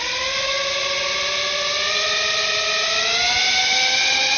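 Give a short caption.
Two small brushless motors spinning up the ducted propellers of a 3D-printed RC Avatar Scorpion.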